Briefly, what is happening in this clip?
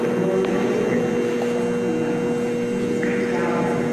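Steady electrical hum with a few faint, soft rustling noises.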